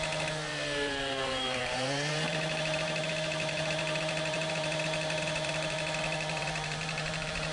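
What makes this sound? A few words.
cut-off saw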